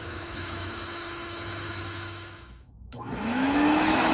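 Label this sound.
drill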